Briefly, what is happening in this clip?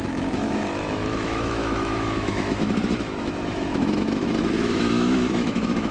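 Dirt bike engine being ridden hard, its pitch rising and falling over and over as the throttle opens and closes and it shifts through the gears.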